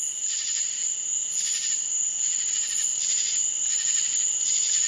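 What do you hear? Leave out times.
A chorus of night insects such as crickets.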